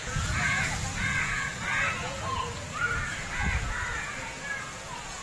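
Crows cawing in a run of short harsh calls. Low gusts of wind buffet the microphone, strongest about three and a half seconds in.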